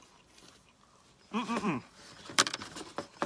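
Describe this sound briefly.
Close-up eating sounds: chewing and small clicks of a plastic fork against a foam takeout box.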